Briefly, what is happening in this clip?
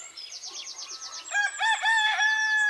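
Chickens clucking and a rooster crowing, with small birds chirping.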